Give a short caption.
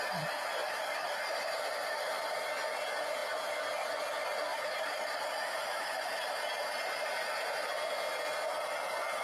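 Marvy Uchida embossing heat gun blowing steadily, a constant whooshing fan and air noise, drying wet matte medium on a paper collage.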